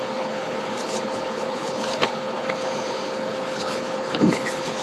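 Paper banknotes being handled and swapped on a table: a few faint rustles and clicks over a steady background hum with a constant tone.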